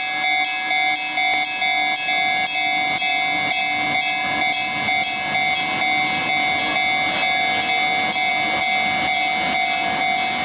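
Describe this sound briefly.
Enoden electric train passing at a level crossing.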